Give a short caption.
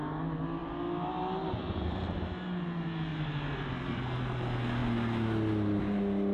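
BMW M2 G87's S58 twin-turbo inline-six running through a TFL Italy catback exhaust with its valves open, pulled hard through the gears: the pitch climbs, breaks at each upshift and climbs again.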